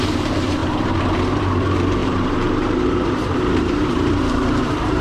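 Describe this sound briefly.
KTM 350 EXC-F dirt bike's single-cylinder four-stroke engine running under way on a trail, its revs rising and falling.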